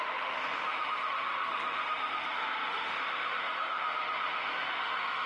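Model train's running gear heard from a camera riding on the train: a steady whine with several tones, from the motor and gears, over the rolling noise of wheels on rail.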